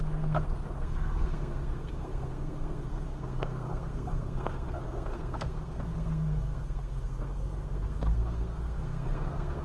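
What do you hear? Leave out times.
Off-road vehicle's engine running low and steady as it crawls over a muddy, rutted dirt trail, heard from inside the cabin, swelling now and then, with scattered knocks and rattles as the vehicle jolts over the ruts.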